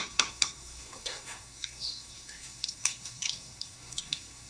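A plastic spoon clicking against a glass bowl of gram-flour batter as it is stirred: a few quick taps in the first half-second. After that, scattered faint clicks and knocks of utensils being handled.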